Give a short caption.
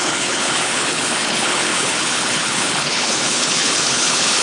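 A boat's engine running at a steady hum, with water rushing along the hull as the boat moves.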